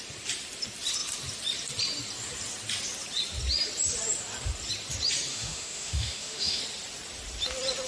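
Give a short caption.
Small birds chirping outdoors, many short high calls scattered throughout, with a few brief low thumps.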